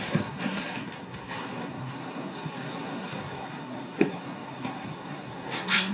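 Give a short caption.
Kitchen cupboard and things in it being handled.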